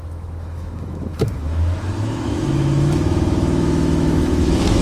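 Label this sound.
car engine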